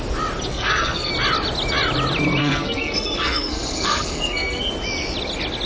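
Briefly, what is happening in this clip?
Natural ambience of many birds chirping and calling over a steady background hiss.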